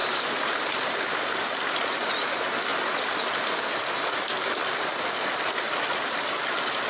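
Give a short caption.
Steady rushing of flowing water.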